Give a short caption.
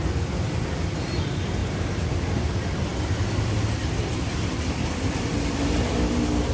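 Steady street noise dominated by the low rumble of road traffic.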